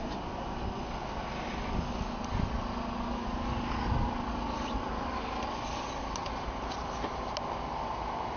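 Steady outdoor background noise with a low rumble and a faint hum, and a few short sharp clicks in the second half.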